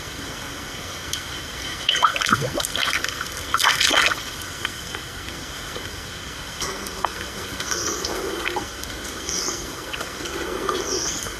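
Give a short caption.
Pond water splashing and dripping in a few short bursts, as a bamboo tray of skinned water snakes is rinsed in it.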